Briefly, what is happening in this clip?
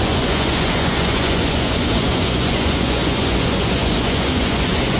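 Water rushing over the low, wide, tiered cascades of a waterfall running high with rainy-season flood water.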